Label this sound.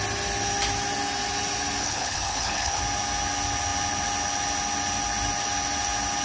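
hub motor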